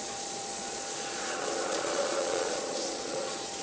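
Steady workshop machine noise: an even hiss with a thin, steady high whine, swelling a little in the middle.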